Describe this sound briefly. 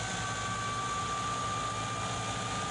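Fiat 640 tractor's diesel engine running steadily under heavy load, driving a wheat thresher, with a steady high whine over the low drone.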